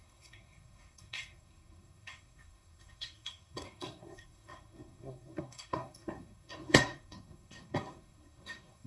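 Hard plastic parts of a MicroJig GRR-Ripper push block clicking and clacking as they are handled and slid onto the main body. A few light clicks at first, then a busy run of clacks from about three and a half seconds in, the sharpest one about halfway through that run.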